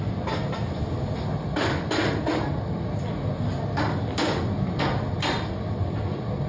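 Glass furnace's burner running with a steady low rumble, broken by about seven sharp knocks between about one and a half and five and a half seconds in.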